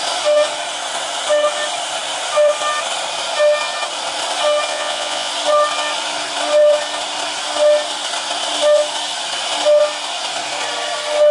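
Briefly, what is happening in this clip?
CNC router spindle whining steadily while its profiling bit cuts a wooden door panel, with a hiss of wood being cut.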